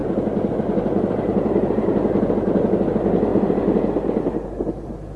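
Class 52 'Western' diesel-hydraulic locomotive running past, its engine sound with a fast pulsing beat. The sound dies away about five seconds in.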